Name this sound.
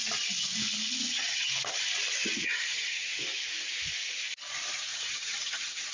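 frying food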